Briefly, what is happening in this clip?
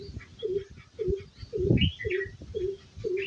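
Bird calls.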